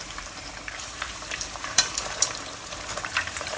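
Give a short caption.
Batter-coated pork ribs deep-frying in hot oil: a steady sizzle with scattered sharp pops and clicks.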